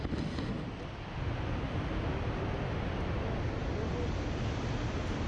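Steady roar of Shoshone Falls, the Snake River's waterfall, a continuous rushing noise that grows louder a little under one and a half seconds in.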